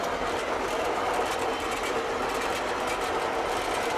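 Fortschritt E303 self-propelled mower heard from its cab with the 5-metre header just engaged: engine running steadily together with a rapid, even clatter from the header's cutter bar and reel.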